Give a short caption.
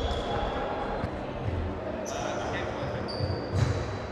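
Sports hall ambience during badminton play: short high squeaks and low thuds from players moving on the court floor, with faint voices in the hall.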